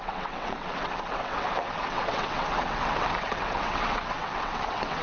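Heavy-haulage low-loader rolling slowly over gravel: a steady hiss of many tyres on loose stones with a low engine hum underneath.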